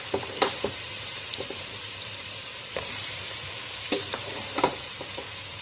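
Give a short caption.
Sliced nendran plantains sizzling in hot ghee as they are spooned into the pan.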